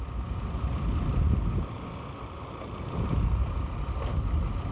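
Motorcycle on the move, heard from a helmet-mounted microphone: engine and wind noise as a low, uneven rumble that eases for about a second midway.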